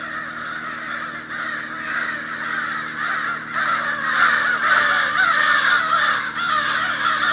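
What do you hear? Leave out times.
A flock of crows cawing hard together while mobbing a barn owl perched in a tree overhead.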